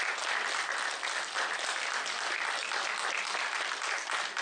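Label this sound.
applause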